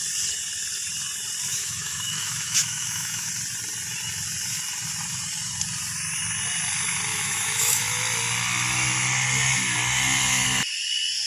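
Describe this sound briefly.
Outdoor ambience of steady insect chirring, with wind rumbling on the microphone.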